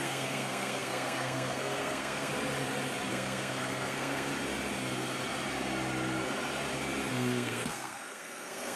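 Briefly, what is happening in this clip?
Dyson DC40 ball upright vacuum cleaner running on its low suction setting as it is pushed over carpet. It gives a steady motor noise with a low hum that rises and falls as the head moves.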